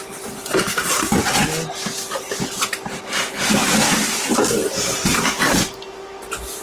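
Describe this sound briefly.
Cardboard shipping box being opened and handled: rustling, scraping and scattered knocks as a boxed replica football helmet is pulled out.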